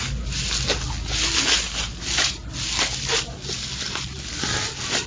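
Plastic bubble wrap crinkling and rustling in the hands as it is pulled off a cardboard box, in irregular crackles.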